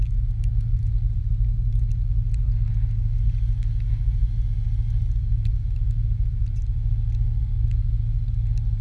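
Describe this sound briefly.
Steady low rumble of wind on the microphone, with the faint steady whine of a small electric RC helicopter in flight.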